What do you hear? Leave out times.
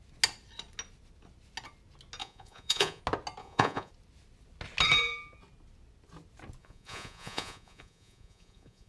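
Metal oil filter wrench clicking and clinking against the oil filter and engine underside as it is fitted and turned to loosen the filter. The clicks come scattered and sharp.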